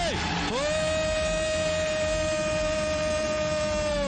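Arabic football commentator's long, high-pitched held shout of "goal" as the ball goes in. The shout dips and breaks briefly just after the start, then is held steady for about three seconds.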